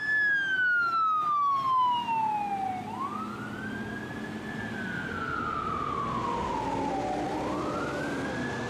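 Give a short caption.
Fire truck's mechanical Q siren wound up again and again, each time rising quickly to a high wail and falling slowly, in a steady repeating cycle.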